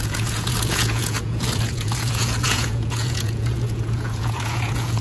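Aluminium foil crinkling and rustling as a foil-wrapped sandwich is unwrapped by hand, over a steady low hum.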